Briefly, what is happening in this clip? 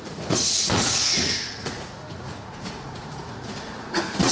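Punches and kicks landing on a Fairtex heavy bag of about 30 stone.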